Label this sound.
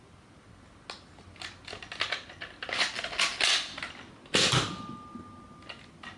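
toy blaster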